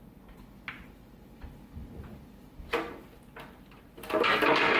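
A cat's paws on a sliding glass door: a few light taps, then about a second of loud scrabbling against the glass near the end as the cat goes after a fly.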